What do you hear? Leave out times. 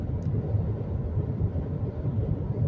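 Steady road and engine noise of a car driving at motorway speed, heard from inside the cabin: an even low rumble.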